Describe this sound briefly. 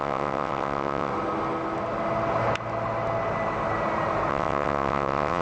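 The diesel engine of a Liebherr LTM 1100-5.2 mobile crane running steadily while it works a lift.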